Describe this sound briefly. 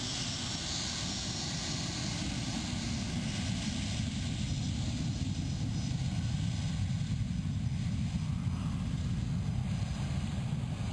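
An aircraft's engines at takeoff power on the runway.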